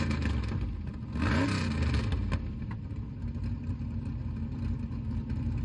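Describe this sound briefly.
Chevrolet 409 V8 of a 1962 Biscayne drag car running with a loud, deep exhaust note and revved in several quick throttle blips.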